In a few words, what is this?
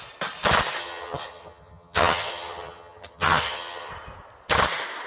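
gunshot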